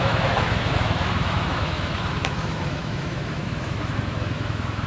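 Steady outdoor rumble of wind buffeting the microphone, with a single faint click about halfway through.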